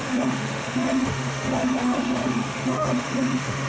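Anycubic Kobra 3 Max 3D printer running: its stepper motors hum in short, repeated moves, a tone that comes and goes about twice a second, over the steady hum and hiss of its cooling fans.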